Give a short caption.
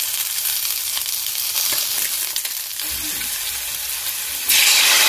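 Pork meatballs sizzling in a stainless steel sauté pan, with a few sharp knocks of a spatula against the pan.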